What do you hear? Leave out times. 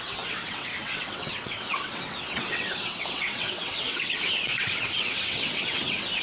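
A large flock of two-month-old layer pullets cheeping and clucking in a steady high-pitched din.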